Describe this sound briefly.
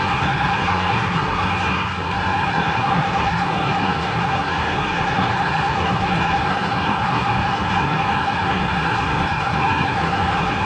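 Harrison metal lathe running steadily under power, its headstock giving a constant low hum with a steady high whine over it.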